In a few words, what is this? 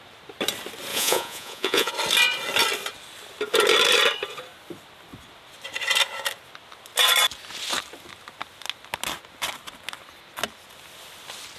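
handling noise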